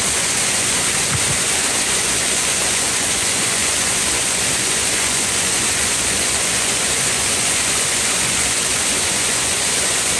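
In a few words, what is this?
water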